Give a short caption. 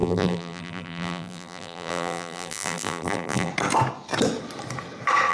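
SodaStream machine carbonating a bottle of water.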